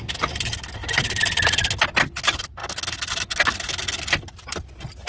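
A handful of sharp clicks and light knocks as a brake caliper is worked onto a front disc brake rotor.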